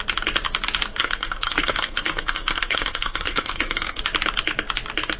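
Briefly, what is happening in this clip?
Continuous fast typing on a Keychron K2 mechanical keyboard fitted with Gateron Milky Yellow linear switches on an integrated aluminium plate, with stock keycaps and no dampening.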